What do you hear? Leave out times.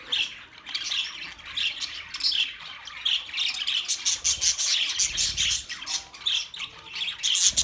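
A flock of budgerigars chattering without pause: many overlapping chirps, warbles and harsh squawks.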